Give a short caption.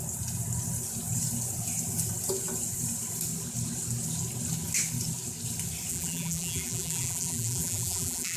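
Sliced onions frying in oil in a steel pressure-cooker pot as they are browned.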